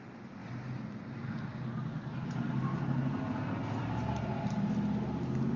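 A motor vehicle's engine running, its hum growing louder from about one and a half seconds in, with a few faint clicks over it.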